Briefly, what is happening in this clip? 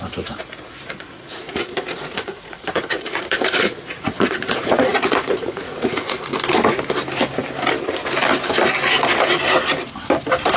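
Cardboard box being opened and a mug unwrapped from its paper.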